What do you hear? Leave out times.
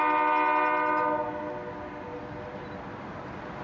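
Diesel freight locomotive sounding a multi-chime air horn in the grade-crossing pattern: long, long, short, long.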